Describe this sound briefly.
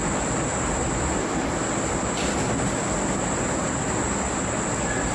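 A steady high-pitched whine over constant background hiss.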